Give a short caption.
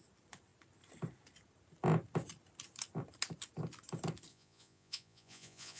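Plastic Technic-style building pieces from a Mov Stone Technique kit clicking and knocking as they are handled and fitted together, in scattered sharp clicks.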